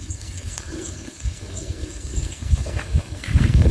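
Footsteps on dry sandy soil with a low uneven rumble, under a run of faint, short, high-pitched chirps and one sharp click about a second in.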